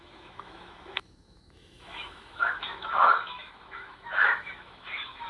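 Indistinct, short voice sounds in a muffled, hissy home recording, about four over the last four seconds, with a sharp click about a second in.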